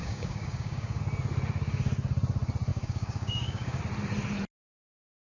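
A low, rapidly pulsing rumble with a hiss above it, which cuts off abruptly about four and a half seconds in, leaving dead silence.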